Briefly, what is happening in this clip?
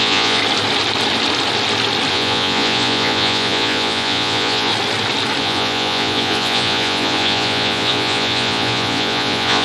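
Potato biryani gravy bubbling and sizzling steadily in a pot.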